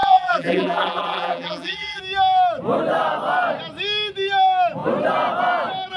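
A man's amplified voice calling out in long, held, wavering cries, answered each time by a congregation of mourners wailing together. The call and the mass response alternate about every two seconds, three times over: collective lamentation at a majlis.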